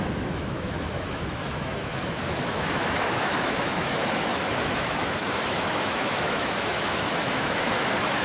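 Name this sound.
water wave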